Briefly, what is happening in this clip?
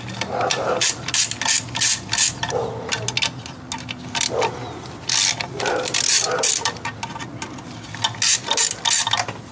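Hand ratchet clicking in short runs of rapid clicks, with pauses between, as a socket backs out the external Torx E6 fuel-rail bolts on a BMW B58 engine.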